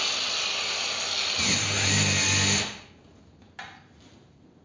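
PROCRAFT PW 1100 ES 125 mm angle grinder running with a high whine. About one and a half seconds in, its pitch dips slightly and a lower hum joins. A second later it stops abruptly, and a single click follows.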